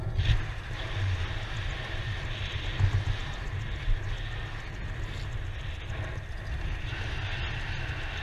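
Wind rushing over a body-mounted camera's microphone during a parachute descent under an open canopy: a steady rushing hiss over an uneven low buffeting rumble.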